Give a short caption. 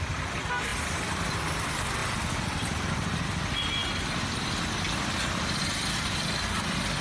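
Diesel engine of a private bus labouring up a hill road close alongside.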